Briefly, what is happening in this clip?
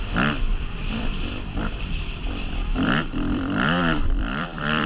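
Yamaha YZ250F four-stroke single-cylinder motocross engine being ridden hard. Its pitch rises and falls again and again as the throttle opens and closes and it shifts through the gears.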